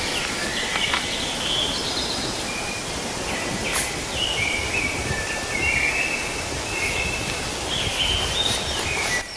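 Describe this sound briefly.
Small birds chirping and singing: a few scattered calls over a steady low background rumble.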